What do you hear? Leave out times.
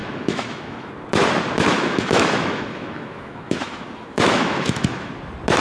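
Professional aerial fireworks going off in quick succession.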